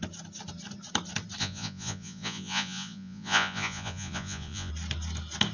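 Hands pressing and patting a disc of oiled dough flat on a countertop: many soft taps and rubs in quick succession, over a steady low hum.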